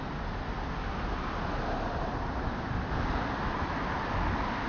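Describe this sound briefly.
City street traffic noise.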